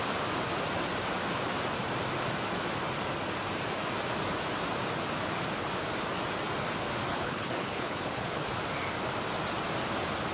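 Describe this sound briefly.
Steady rain falling on leafy trees, a constant even hiss.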